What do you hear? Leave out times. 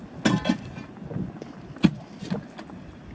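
Steady rushing noise of sulfur gas venting from the fumarole pipes, broken by scattered knocks and clinks of an iron bar and pick on rock and sulfur crust.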